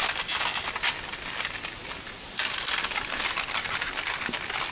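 Light plastic clicks and rattles of a LEGO bus model being handled and its hinged side opened, with a busier run of clicks about two and a half seconds in.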